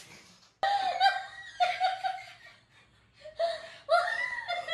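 A woman laughing in several high-pitched bursts, starting about a second in, with a short pause near the middle.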